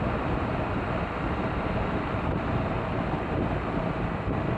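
2017 BMW R1200RT motorcycle riding at steady road speed: an even rush of wind and road noise mixed with the running engine.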